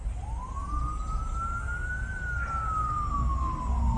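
Emergency vehicle siren wailing: one tone rises slowly for about two seconds, falls for about two and a half, then starts to rise again at the end. A steady low rumble runs underneath.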